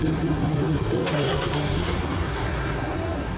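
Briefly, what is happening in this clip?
WCH crossing gate mechanisms raising the gate arms after the bell has stopped.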